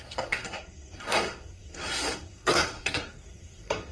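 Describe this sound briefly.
A fingerboard's small wheels rolling back and forth across a duct-tape half-pipe in a series of short rushing runs.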